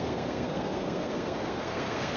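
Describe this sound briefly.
Sea surf breaking on a beach: a continuous wash of waves.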